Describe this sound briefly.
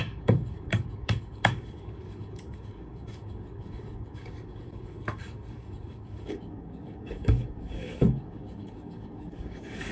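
Sharp knocks and clicks of wooden rack parts being handled and fitted together during assembly, with stretches of rustling in between and more clusters of knocks later.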